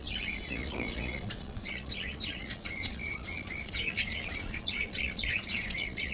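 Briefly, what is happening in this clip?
Foil candy wrapper crinkling and crackling as a fun-size Snickers bar is unwrapped.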